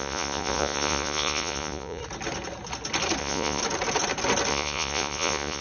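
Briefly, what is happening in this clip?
Metal shopping cart rattling and clattering on its wheels as it is pushed along a hard store floor.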